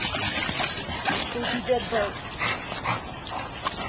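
A black retriever whining briefly about one and a half seconds in. A single sharp click comes a little before the whine.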